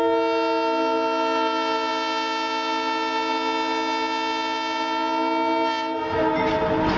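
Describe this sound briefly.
Alco S2 diesel switcher locomotive sounding its air horn in long held blasts as it approaches and passes.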